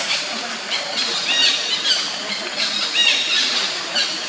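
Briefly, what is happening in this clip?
Baby monkey giving a series of short, high-pitched squeals.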